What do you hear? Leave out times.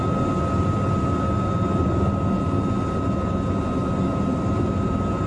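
Bell AH-1Z Viper's twin General Electric T700 turboshaft engines and main rotor running on the ground, heard from inside the cockpit: a loud, steady rumble with a constant high whine.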